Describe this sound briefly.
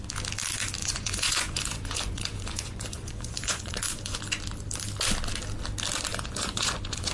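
Clear plastic zip-lock bag crinkling in the hands as it is opened, in irregular crackling rustles with louder bursts a few times.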